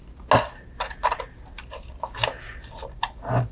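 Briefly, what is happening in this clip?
Small irregular clicks and taps of wire ends and a small screwdriver being worked at the screw terminals of a Resideo plug-in transformer.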